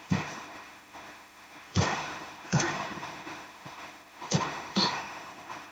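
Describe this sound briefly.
Computer keyboard keys pressed one at a time as a password is typed: about six faint, separate key clicks spaced unevenly.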